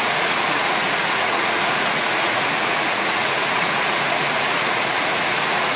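Mountain stream running over stones, a steady, even rush of water.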